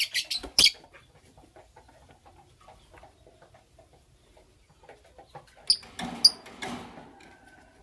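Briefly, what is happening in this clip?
Blue lovebirds giving short, shrill chirps: scattered single calls.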